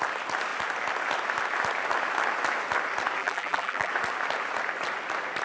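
Audience applause, many people clapping together, starting suddenly and going on steadily.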